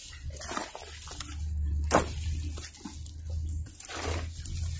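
A hoe scraping and slapping into a heap of wet clay mud, in a few short strokes with the sharpest about two seconds in.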